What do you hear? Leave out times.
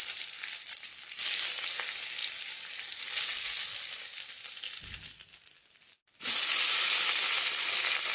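Hot oil sizzling in an aluminium pan as a tadka for dal is fried: dried red chillies, garlic, seeds and tomato hit the oil. There are three loud stretches of sizzling, each starting abruptly and dying down, the last as the tempering meets the cooked dal.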